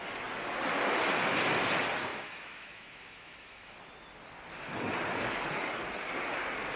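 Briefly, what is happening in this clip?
Sea surf washing onto a beach.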